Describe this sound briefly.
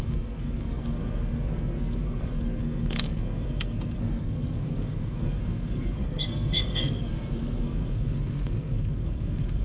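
Steady low rumble of a car's engine and tyres on a wet road, heard from inside the cabin.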